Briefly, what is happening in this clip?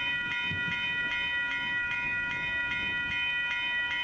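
Railroad grade crossing warning bell ringing continuously, a rapid evenly repeated ding, over a low rumble of traffic.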